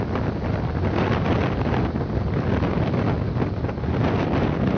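Wind blowing across the camera microphone: a loud, steady low rumble with hiss above it.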